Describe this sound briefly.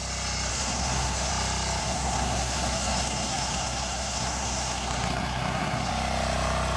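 Micojet diesel power tiller engine running steadily under load as its rotary tines churn wet soil.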